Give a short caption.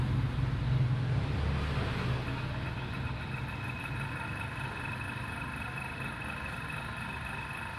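Steady outdoor road-traffic noise with a faint steady high whine underneath.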